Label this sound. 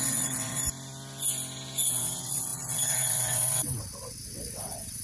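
brush cutter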